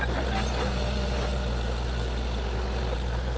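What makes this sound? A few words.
drilling rig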